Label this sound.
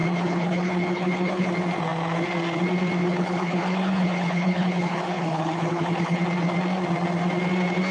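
power tools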